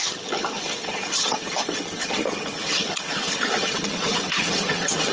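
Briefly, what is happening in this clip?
A baby long-tailed macaque chewing and sucking on a ripe mango: irregular short clicks and smacks of its mouth on the fruit.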